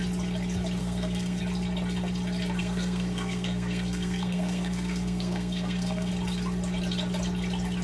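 A steady low hum throughout, with faint scattered light clicks and ticks of hands handling a plastic device.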